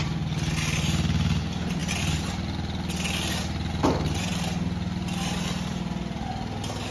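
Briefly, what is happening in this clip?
Mini excavator's diesel engine running steadily while digging.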